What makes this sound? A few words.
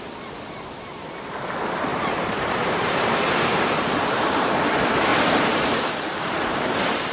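ocean waves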